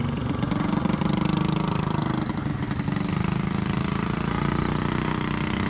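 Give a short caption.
Small CycleKart engines running around a dirt track, their pitch rising and falling as the karts accelerate and slow for the corners.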